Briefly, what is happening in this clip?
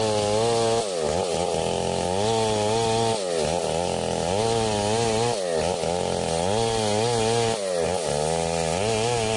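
A STIHL 070 two-stroke chainsaw running hard as it rips planks lengthwise, its engine pitch rising and falling again and again as the chain bites into the wood and frees up.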